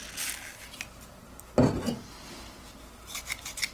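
Small metal pry tool scraping against a smartphone's frame, then a single sharp knock a little under two seconds in. Near the end comes a quick run of small scratching clicks, about four or five a second, as fingers pick at the edge of the battery.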